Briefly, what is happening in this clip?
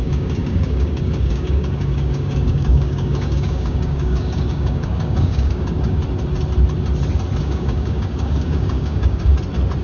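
A train running along the track, heard from the cab: a steady low rumble of the engine and wheels on the rails, with an occasional click.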